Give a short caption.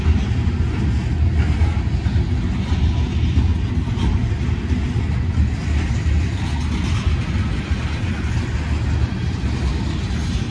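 Steady low vehicle rumble, with a few faint irregular clicks.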